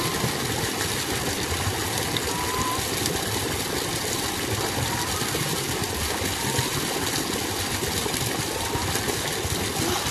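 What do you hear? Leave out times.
Backpack pesticide sprayer running, with a steady hiss of spray through its wand.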